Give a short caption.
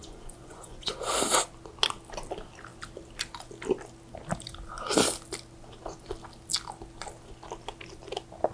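Close-miked eating of saucy instant noodles: wet chewing and mouth clicks throughout.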